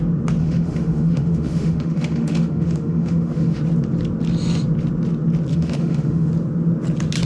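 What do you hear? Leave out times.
Scattered small clicks and scrapes of a precision screwdriver working the standoff screws of a GEPRC CineLog 35 FPV drone's frame, and of the frame and small parts being handled, over a steady low hum.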